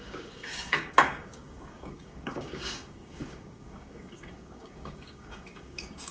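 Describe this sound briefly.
Spoons and chopsticks clinking and scraping against ceramic bowls during a meal: a few scattered sharp clinks.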